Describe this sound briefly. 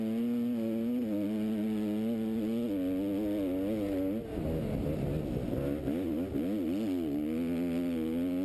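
KTM motocross bike engine racing hard, its pitch climbing and falling again and again as the rider works the throttle and gears, with brief drops when he shuts off, over a steady rushing noise, heard from the rider's helmet camera.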